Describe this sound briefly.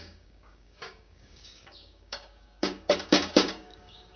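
Steel and brass cookware clanking as a steamed dhokla tin is lifted out of a kadai steamer and handled over a brass plate.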